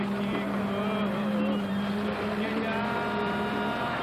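Concrete-pouring machinery running with a steady motor hum.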